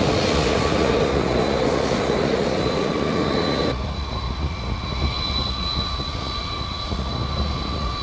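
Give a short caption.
F-35A Lightning II's single F135 turbofan jet engine running at low thrust as the jet rolls down the runway after landing.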